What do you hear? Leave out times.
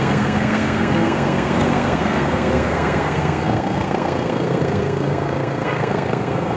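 Steady road traffic noise from a busy street, with vehicle engines running.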